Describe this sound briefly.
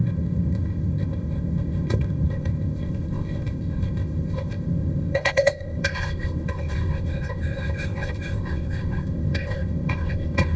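A metal spoon stirring and scraping a butter-and-flour roux in a cast-iron skillet.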